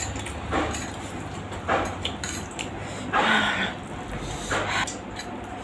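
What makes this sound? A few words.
fork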